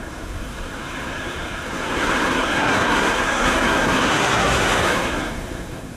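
A small wave breaking and washing up a sandy shore: a rush of surf that builds over a couple of seconds, peaks about two-thirds of the way through, then fades away.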